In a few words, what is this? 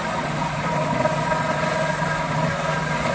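tractor engine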